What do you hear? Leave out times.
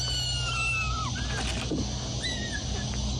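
Tiny tabby kitten mewing repeatedly in short, thin, high-pitched cries that rise and fall.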